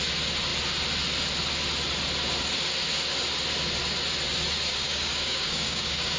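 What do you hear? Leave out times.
Cab of Southern Railway 4501, a 2-8-2 Mikado steam locomotive.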